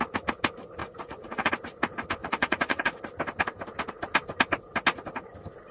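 Kitchen knife chopping garlic on a wooden cutting board: a quick, even run of knocks, about five a second, stopping about five seconds in.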